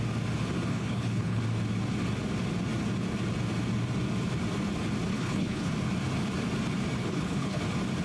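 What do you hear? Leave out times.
Steady cabin noise inside a Boeing 767-300 airliner on descent, the drone of its turbofan engines and rushing airflow heard from a window seat beside the engine.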